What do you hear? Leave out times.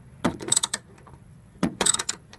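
Socket ratchet wrench loosening a bolt.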